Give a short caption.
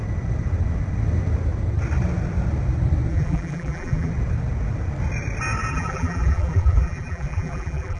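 A steady, loud, deep rumbling noise.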